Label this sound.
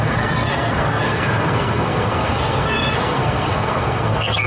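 songbird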